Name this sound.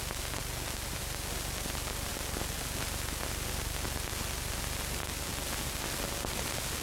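film hiss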